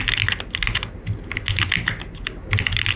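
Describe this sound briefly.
Mechanical keyboard being typed on quickly and steadily, in bursts with a few short pauses. The keyboard is a plateless GOK 7V with lubed, filmed Cherry Hyperglide Black linear switches and GMK Rudy keycaps.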